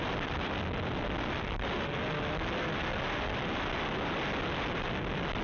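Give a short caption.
Snowmobile engine running under way along a trail, loud enough to overload the on-board microphone.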